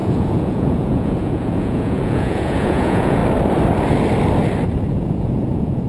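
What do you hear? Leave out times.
Wind rushing over the microphone of a paraglider's onboard camera in flight.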